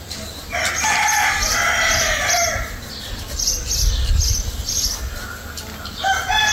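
Rooster crowing faintly, twice: a crow lasting about two seconds starts about a second in, and another begins near the end. Between them a small bird chirps in short, evenly repeated notes.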